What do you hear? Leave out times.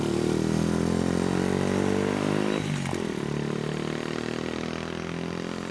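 Honda Monkey Z50J minibike with a 106cc Takegawa bore-up engine and DOHC head, running through a Takegawa basic muffler, pulling away and accelerating through the gears.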